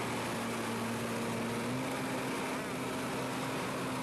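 Kubota DC70 tracked combine harvester running at working speed, its diesel engine note steady under the clatter and rush of the header and threshing drum taking in rice; the engine pitch rises a little about halfway.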